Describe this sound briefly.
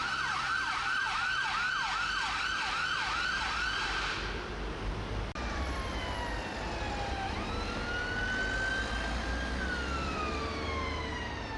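London Ambulance Service sirens.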